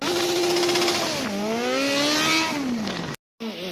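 Motorcycle engine revving, its pitch holding high, dropping about one and a half seconds in, climbing again and then falling away. It cuts off abruptly about three and a half seconds in, and another engine note starts right after.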